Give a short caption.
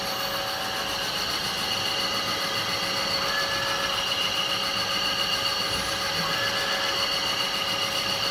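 Meat-processing conveyor line running: a steady machine hum with several constant whining tones.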